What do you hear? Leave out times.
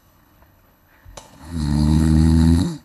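A person snoring loudly.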